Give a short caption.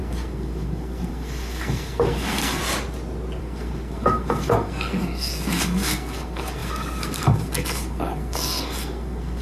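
Pine boards being shifted and fitted together by hand: a few short wooden knocks at irregular moments, with light scraping of wood on wood between them.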